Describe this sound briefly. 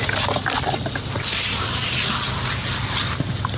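Aerosol spray can of Cutter Backyard Bug Control hissing in two bursts.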